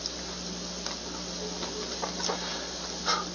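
Steady hiss and a constant low hum from an old recording, with a few faint clicks.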